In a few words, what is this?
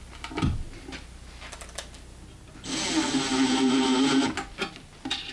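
cordless drill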